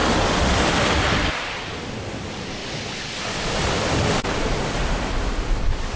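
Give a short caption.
Small Black Sea waves washing ashore, with wind rumbling on the microphone.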